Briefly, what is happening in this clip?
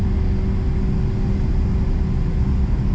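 Cabin noise inside a Boeing 777-300 airliner taxiing after landing: a steady low rumble of the idling jet engines and rolling landing gear, with a steady hum held at one pitch.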